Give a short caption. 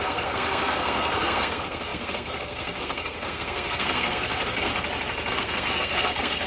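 A 16 hp diesel engine running a jute fibre stripping machine, with a steady rumbling beat and a whine on top.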